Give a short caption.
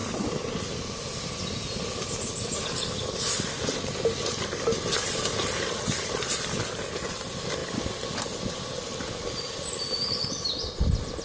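Chicken curry boiling in a clay pot over a wood fire.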